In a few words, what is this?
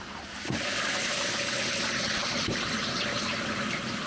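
water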